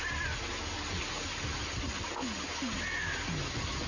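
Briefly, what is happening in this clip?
A few animal calls: short high chirps and several calls that fall steeply in pitch, over a steady background hiss.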